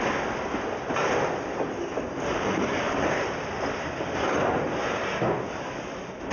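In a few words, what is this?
freight train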